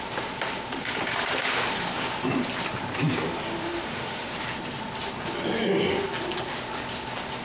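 Paper rustling as Bible pages are turned, with faint murmured voice sounds; the clearest rustle comes about one and a half seconds in and a short voice-like sound about five and a half seconds in.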